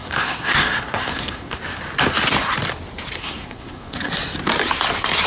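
Paper banknotes and a clear vinyl zipper cash envelope being handled: faint crinkling and rustling in short, scattered bursts.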